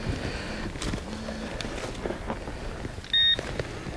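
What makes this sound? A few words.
digging tool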